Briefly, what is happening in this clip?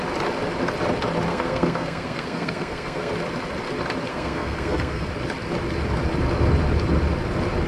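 Steady rain with thunder rumbling several times.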